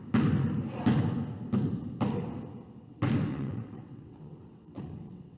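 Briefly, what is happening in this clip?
Basketball bouncing on a hardwood gym floor.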